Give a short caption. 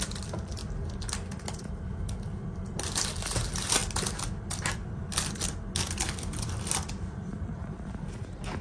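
Low, steady drone of the ferry's engines and machinery.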